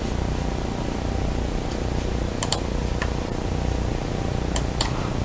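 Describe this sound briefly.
A handful of computer mouse clicks, several in quick pairs, scattered over a low steady hum.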